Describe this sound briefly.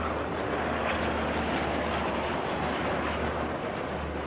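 A motor vehicle's engine accelerating close by, its pitch rising, dropping at a gear change and rising again.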